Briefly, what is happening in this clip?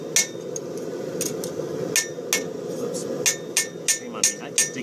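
Hand hammer striking a hot knife blade on an anvil, each blow ringing sharply.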